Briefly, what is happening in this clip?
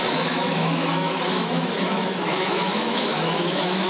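Several large-scale RC off-road cars with small two-stroke petrol engines racing together, their engines revving up and down continuously with many overlapping, shifting pitches.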